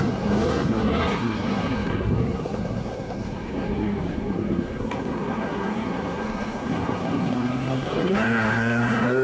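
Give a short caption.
Radio-controlled model aircraft engine buzzing overhead.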